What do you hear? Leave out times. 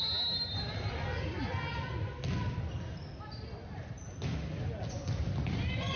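Volleyball play in a gymnasium: the ball struck and bouncing again and again, with players' and spectators' voices throughout, echoing in the large hall.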